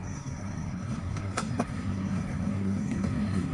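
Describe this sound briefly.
A road vehicle's engine rumbling and growing steadily louder as it approaches.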